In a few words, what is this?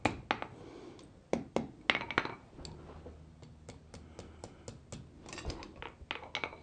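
hammer on anvil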